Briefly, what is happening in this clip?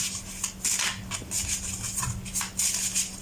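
Tarot cards being shuffled and handled: a long run of soft, irregular card snaps and slides, over a faint steady low hum.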